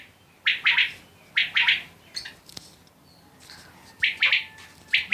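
Caged common quail calling: short phrases of two or three quick, sharp chirps, repeated about five times, with a pause of a second or so in the middle.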